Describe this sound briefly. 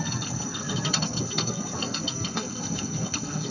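Chicken soup boiling hard in a covered stainless steel pot, making a steady low bubbling.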